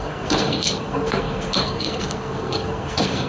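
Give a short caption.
Plastic bottle caps clicking and tapping as they are picked from a pile and set down one by one.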